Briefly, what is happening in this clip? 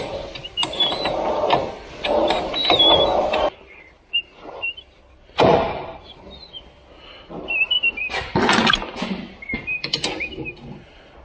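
Hand tools working on a car's front drum-brake assembly: a spanner clicking and scraping against metal as the brake wheel cylinder is unbolted.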